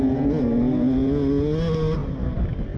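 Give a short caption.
KTM 125 two-stroke dirt bike engine revving hard, its pitch rising and dropping over and over as the throttle opens and closes.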